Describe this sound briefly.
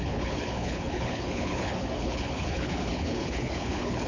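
Long train of empty steel ore wagons rolling past close by, their steel wheels running on the rails with a steady clatter that does not change.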